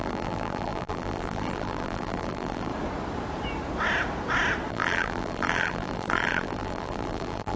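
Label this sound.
jay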